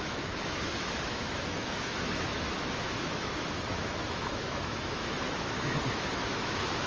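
Steady rushing of a waterfall and its cascading creek, an even roar of falling water with no change in level.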